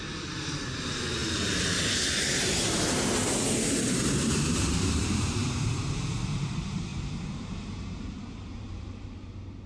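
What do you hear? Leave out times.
Jet aircraft passing overhead.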